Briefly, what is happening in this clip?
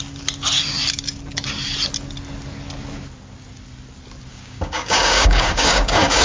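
A raw potato being peeled in a few short scraping strokes.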